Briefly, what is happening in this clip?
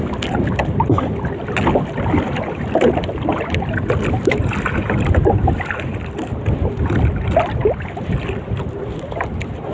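Water lapping and slapping against the hull of a small wooden fishing boat, with irregular short knocks and splashes over a steady hiss.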